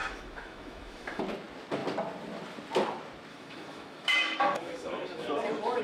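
Hockey equipment knocking and clinking in a locker room: sharp knocks about a second apart and a loud ringing clink about three and a half seconds in, with men's voices talking near the end.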